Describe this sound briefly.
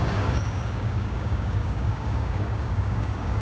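City street ambience.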